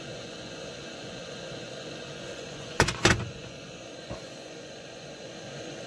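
Steady background hiss, with a quick cluster of sharp clicks and knocks a little past halfway as hand tools are handled on the workbench: the soldering iron is set aside and a magnifying loupe is picked up.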